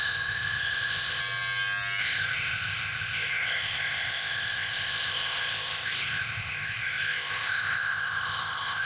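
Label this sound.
hair clippers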